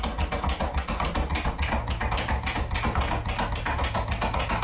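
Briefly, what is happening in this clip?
Hydraulic bottle jack in a homemade pipe bender pressing a steel tube around the former die, with dense, rapid, irregular clicking and creaking of metal.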